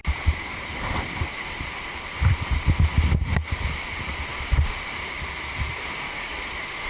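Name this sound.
river rapids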